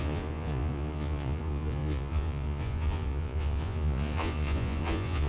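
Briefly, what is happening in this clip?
A train rolling slowly.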